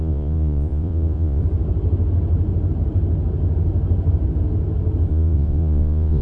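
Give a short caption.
Steady low rumble of a passenger train running along the line, heard from inside the carriage: wheels on rails and the train's running noise.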